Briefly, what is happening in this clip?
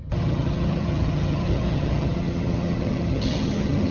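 Heavy diesel dump truck engine running at raised revs while tipping its load of dirt, with a wavering beat.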